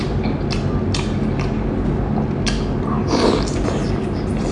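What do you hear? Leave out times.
Close-up eating sounds of spicy sea snails: wet chewing and smacking in irregular short clicks.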